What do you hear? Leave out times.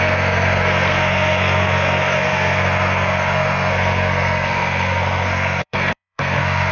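Diesel tractor engine running steadily with a low, even drone.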